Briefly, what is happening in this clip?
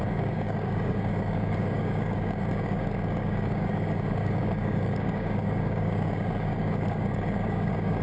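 Airbike ultralight's engine and propeller running steadily at cruise power in level flight.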